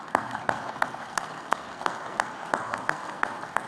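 A man's hands clapping close to a headset microphone, sharp and even, about three claps a second, over a lighter steady patter of audience applause.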